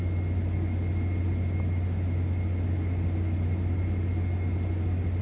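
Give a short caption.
Steady, unbroken low drone of an offshore oil and gas platform, from its running machinery and burning gas flare, with a faint constant high whine over it.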